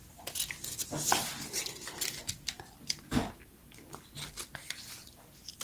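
A sheet of origami paper crinkling and crackling faintly as fingers fold and crease it: a run of small, irregular rustles and clicks starting about half a second in.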